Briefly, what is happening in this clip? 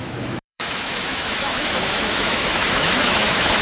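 Steady rushing and splashing of water from a garden fountain's cascade and arching water jets.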